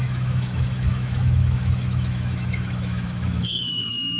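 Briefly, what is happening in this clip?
Matatu minibus heard from inside the cabin, its engine and road noise droning steadily.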